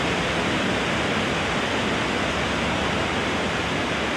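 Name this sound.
wind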